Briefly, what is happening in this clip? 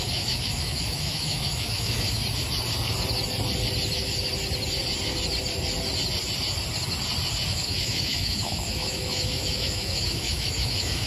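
Crickets and other night insects chirping steadily.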